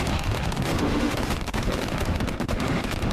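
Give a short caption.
Yamaha YFZ sport quad's single-cylinder four-stroke engine running while being ridden, with heavy wind buffeting on the onboard microphone.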